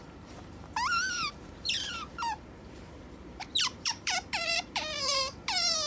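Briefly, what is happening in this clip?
Asian small-clawed otter squealing again and again in high-pitched calls that each slide down in pitch.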